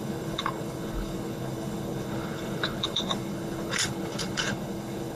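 A few faint small clicks and taps as the cap is put back on a small glass glue bottle and hobby tools are handled on the workbench. There is a little cluster of clicks around three seconds in and one sharper tap about a second later. A faint steady hum lies underneath.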